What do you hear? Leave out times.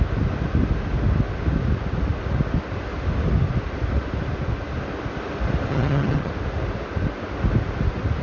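Wind buffeting an outdoor microphone: a gusty, rumbling noise that rises and falls throughout.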